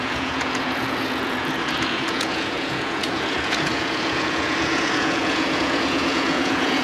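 O gauge model trains running on three-rail track: a double-stack intermodal freight and a passenger train, with a steady rumble and wavering hum of wheels and motors and a few faint clicks over rail joints. It gets a little louder near the end as the stack cars pass close by.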